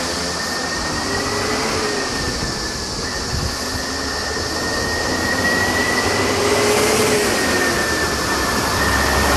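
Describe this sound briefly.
Ashok Leyland bus passing slowly at close range.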